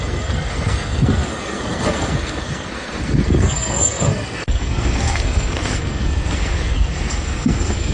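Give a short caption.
LDV T60 Max ute's diesel engine running at low revs as the truck crawls nose-down over a steep dirt drop-off, a steady low rumble with a few soft thumps of the tyres and suspension on the bank.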